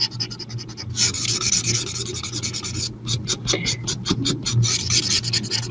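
Stampin' Blends alcohol marker colouring on card, its felt tip rubbing and scratching in quick back-and-forth strokes. Around the middle the strokes come as a run of separate short scratches, several a second.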